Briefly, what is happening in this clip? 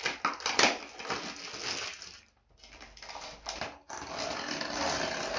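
Cardboard and plastic packaging of a towel bar being handled and opened by gloved hands: irregular rustling and crinkling with several sharp snaps and clicks.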